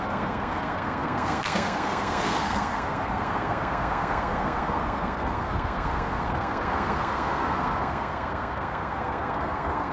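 Steady hum of road traffic crossing the concrete road bridge overhead. About one and a half and two and a half seconds in, two brief whooshes as a magnet on a rope is cast out into the canal.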